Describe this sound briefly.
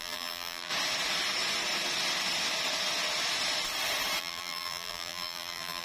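Sawmill bandsaw cutting a wooden plank as it is fed through the blade: a continuous, even sawing noise with a faint constant whine.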